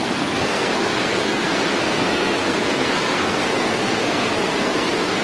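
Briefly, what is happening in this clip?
Mountain stream rushing and splashing over rocks and small cascades, a steady, even rush of water.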